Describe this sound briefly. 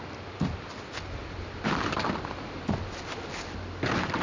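Mini trampoline bounces and landings on grass during backyard freerunning.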